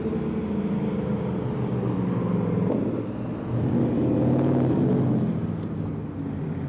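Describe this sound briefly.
Car engine running close by, its pitch drifting up and down.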